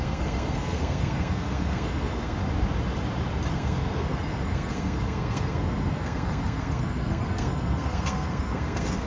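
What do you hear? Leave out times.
Steady low rumble of city street traffic, with a few faint ticks.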